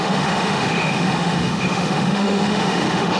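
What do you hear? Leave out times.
CN freight train of loaded bulkhead flatcars rolling steadily past, its steel wheels rumbling and clacking over the rails, heard from inside a car.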